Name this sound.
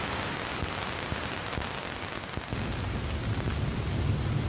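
static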